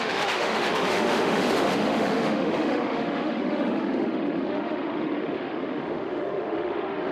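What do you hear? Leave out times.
Jet noise from a formation of KAI T-50B jet trainers' turbofan engines flying overhead.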